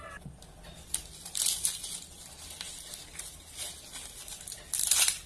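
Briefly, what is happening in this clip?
Dry, papery onion skin being peeled and torn off by hand: scattered crinkling and tearing.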